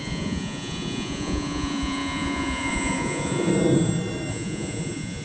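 Radio-controlled Maule model airplane's motor running, a thin high whine that shifts in pitch, over wind rumble on the microphone that is loudest about three and a half seconds in.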